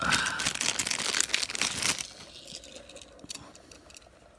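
Thin plastic bag crinkling and rustling as a die-cast toy car is pulled out of it, for about two seconds, then a few faint handling clicks.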